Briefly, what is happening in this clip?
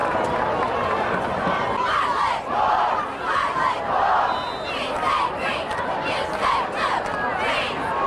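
High school football crowd: many voices shouting and calling out over a steady din.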